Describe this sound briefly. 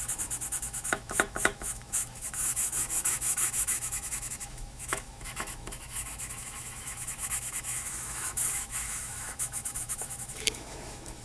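Coloured pencil scratching back and forth on paper as an area is shaded in, with short pauses between runs of strokes.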